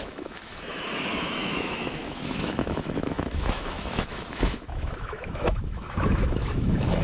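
Wind buffeting the microphone and water lapping in the shallows while an inflatable raft is handled at the water's edge. Scattered knocks and rustles come from about three seconds in, and a heavier low rumble of wind comes near the end.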